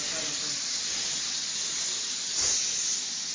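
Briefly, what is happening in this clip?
A pressurized spray hissing steadily, rising and falling in strength, as water or wax is sprayed in a car wash bay.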